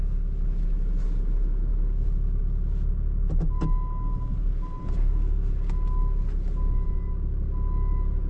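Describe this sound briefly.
Tow truck engine running while it backs into position.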